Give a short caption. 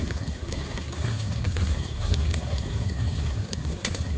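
Footsteps on pavement with wind rumbling on the microphone, and a bird calling faintly.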